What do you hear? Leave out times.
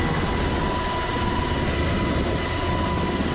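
U.S. Coast Guard rescue helicopter's rotors and engines running loud and steady, heard through the open cabin door during a hoist, with a thin steady high whine running through the noise.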